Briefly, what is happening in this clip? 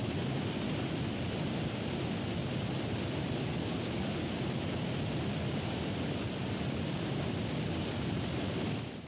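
Flash-flood torrent of muddy water and debris rushing past in a steady, loud wash of noise.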